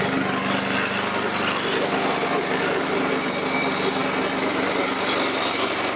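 Engine of a remote-controlled, self-propelled flail mower running steadily while it mows, with a constant engine tone and a dense rushing noise over it.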